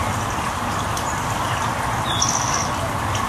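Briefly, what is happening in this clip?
Backyard water fountain jet splashing and trickling steadily.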